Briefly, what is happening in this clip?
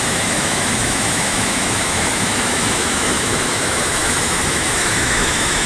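Waterfall plunging into a rocky pool: a steady rush of falling water.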